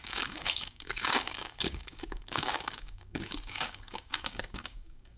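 Foil wrapper of a jumbo baseball card pack being torn open and crinkled by hand: dense, sharp crackling that stops shortly before the end.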